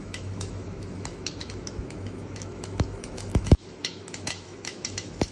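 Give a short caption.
Hot cooking oil in a nonstick pan crackling and spitting with many sharp pops.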